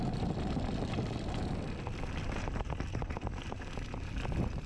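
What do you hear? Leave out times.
Downhill mountain bike rolling fast over a dirt and gravel trail: a continuous rush of wind on the microphone mixed with tyre noise and frequent knocks and rattles from the bike over bumps.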